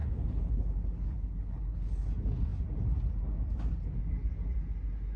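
Passenger train running at speed, heard from inside the carriage: a steady low rumble with a few brief hisses.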